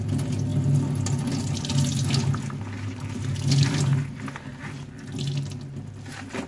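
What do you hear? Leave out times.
Wet loofah and foam sponges squeezed repeatedly by rubber-gloved hands in a stainless steel sink, water squelching out of them and splashing onto the metal.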